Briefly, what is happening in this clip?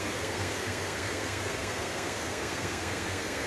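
Steady rush of flowing water, an even noise that holds unchanged throughout.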